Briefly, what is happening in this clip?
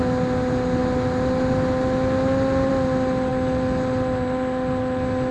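Electric motor and propeller of a PopWing foam flying wing, heard from its onboard camera in flight: a steady buzzing hum with a light rush of air.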